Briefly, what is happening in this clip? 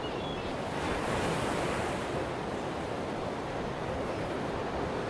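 Ocean surf.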